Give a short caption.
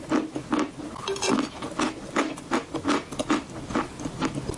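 Close-miked chewing and biting of edible chalk blocks.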